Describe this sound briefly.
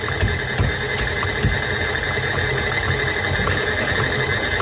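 KitchenAid stand mixer running steadily with a whine, creaming butter and sugar. A few sharp knocks sound over it.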